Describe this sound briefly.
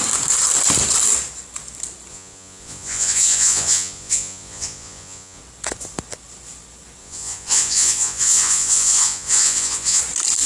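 Plastic wrapper of a sleeve of Ritz crackers crinkling as it is handled and torn open, in three spells of rustling.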